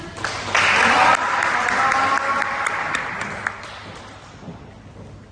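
Spectators applauding a competitor who has just been introduced by name: the clapping starts about a second in with many sharp individual claps and voices calling out over it, then dies away by about four seconds.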